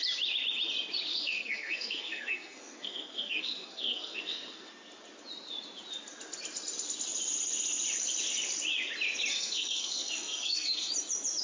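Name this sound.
bird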